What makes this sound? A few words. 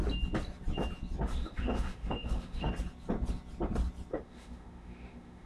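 bed thumping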